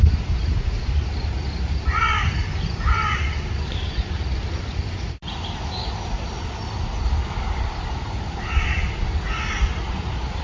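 A bird calling: two short calls about a second apart, then two more near the end, over a low wind rumble on the microphone.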